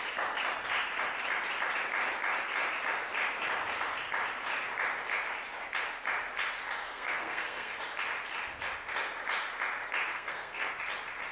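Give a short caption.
Audience applause.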